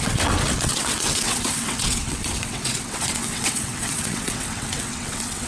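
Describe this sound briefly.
Horse's hooves beating on the sand footing of an arena as it moves along the rail.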